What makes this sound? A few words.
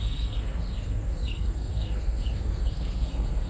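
birds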